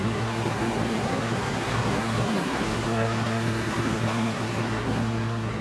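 Steady low hum and air-conditioning noise of an R160A subway train standing in the station.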